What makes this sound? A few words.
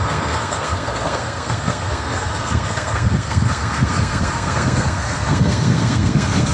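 freight train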